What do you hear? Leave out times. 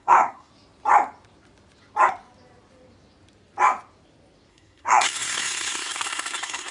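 A dog barking a dozen or so times at irregular intervals.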